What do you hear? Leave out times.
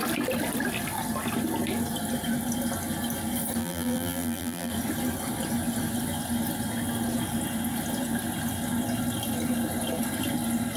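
Toilet flushing.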